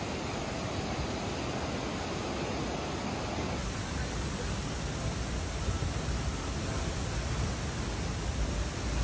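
Rushing water of a mountain stream tumbling over boulders, cutting about three and a half seconds in to a powerful waterfall heard close up in its spray. The falls are loud, with much more deep rumble than the stream.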